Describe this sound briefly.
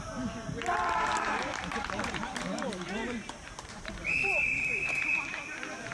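Scattered shouts and calls from players and spectators at a rugby league match.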